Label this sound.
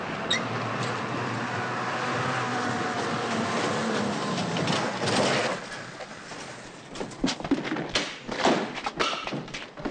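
lorry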